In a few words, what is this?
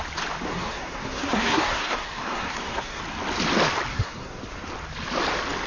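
sea waves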